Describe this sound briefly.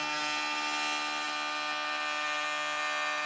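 Table-mounted router running a flush-trim bit, trimming a cabinet's face frame edge flush with the cabinet side: a loud, steady motor whine with the bit cutting wood.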